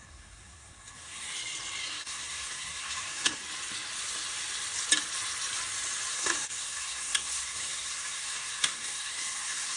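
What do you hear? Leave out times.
Chopped tomatoes and green chilies sizzling in hot oil with fried onions in an aluminium pressure cooker.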